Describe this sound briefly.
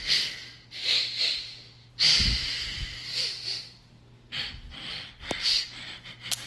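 A person's loud, breathy gasps and snorts in irregular bursts.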